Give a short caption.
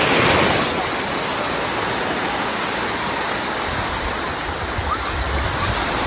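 Small sea waves breaking and washing through shallow water at the shoreline, the wash swelling and easing a few times.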